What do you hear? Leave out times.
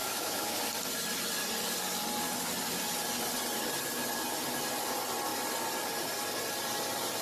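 Electric Wood-Mizer LT15 band sawmill running, its blade sawing through a log with a steady high hiss and whine.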